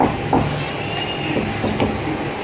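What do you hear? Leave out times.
Soft, irregular pats and knocks of hands pressing and shaping a moist potato-masala mixture around a boiled egg.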